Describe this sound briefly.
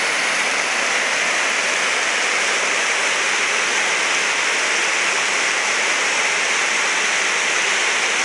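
Canal swollen by storm rain, fast muddy floodwater rushing along it in a steady rush of noise, near to overflowing.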